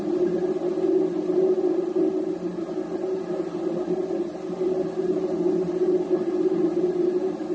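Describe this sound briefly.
Steady, unchanging drone of running ship's machinery, a loud even hum with a hiss over it and no breaks.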